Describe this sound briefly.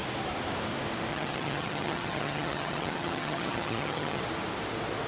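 Steady rushing noise, with the faint low drone of a distant ALCO diesel locomotive's engine as it crawls onto a steel trestle bridge.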